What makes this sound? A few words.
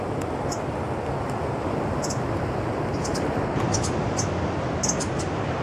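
surf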